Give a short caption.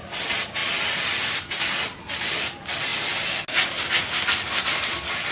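Aerosol can sprayed into an engine's cast-iron cylinder bores in several hissing bursts with short gaps.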